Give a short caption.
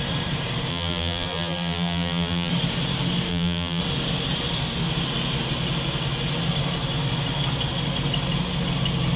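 1969 Chevrolet Camaro SS 396 clone's V8 engine idling steadily.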